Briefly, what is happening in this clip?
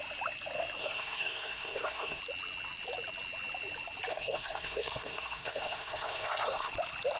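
Ballpoint pen scratching across paper in quick repeated strokes, an irregular scratchy rustle, with a steady high whine underneath.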